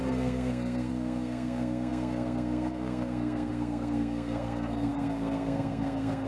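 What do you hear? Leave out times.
Side-by-side UTV engine held at high revs as it drives through muddy water.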